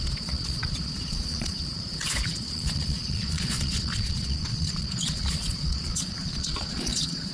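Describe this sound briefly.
Steady high-pitched insect buzz, with faint scattered clicks and rustles of a fine gill net being handled as a small fish is picked out of its mesh.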